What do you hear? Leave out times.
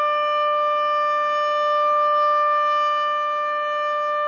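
ASC OM-120 omnidirectional mechanical outdoor warning siren, its 7.5 HP motor spinning a 9-port chopper, sounding a loud, steady single-pitch tone at full speed.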